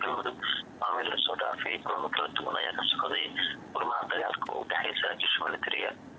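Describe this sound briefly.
Speech only: a voice reading a news report in Somali.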